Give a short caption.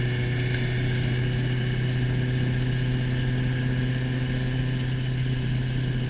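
SRF3 (Spec Racer Ford Gen3) race car's four-cylinder engine running at low, fairly steady revs.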